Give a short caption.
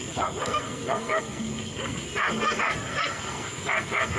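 A group of dogs barking in repeated bursts, with quieter stretches in between.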